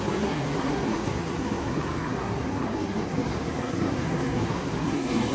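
Sea surf breaking and washing onto the shore: a steady rushing noise.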